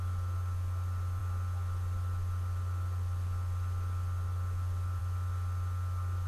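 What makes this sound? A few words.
electrical hum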